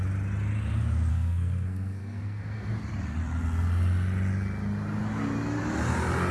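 Car engines running as cars drive past at low speed, one engine's note climbing in pitch over the last couple of seconds as it accelerates.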